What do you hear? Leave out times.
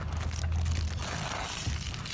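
A Staffordshire bull terrier chewing and tearing at a plush fabric duck toy: scratchy ripping and crinkling of cloth with irregular chomps.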